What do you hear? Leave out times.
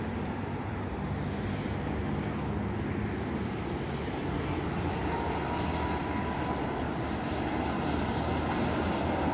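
Twin-engine Airbus A330 jet airliner on landing approach passing overhead.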